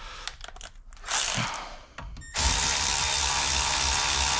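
Cordless electric ratchet starting about halfway through and running steadily, spinning a damaged M10×1.25 bolt through a thread-restoring nut clamped in a vise to chase its threads. Before it, light handling knocks as the tool is picked up.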